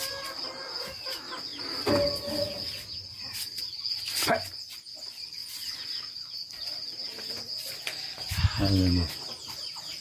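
Insects chirring in a steady high drone. There is one sharp click about four and a half seconds in, and short low vocal sounds come twice.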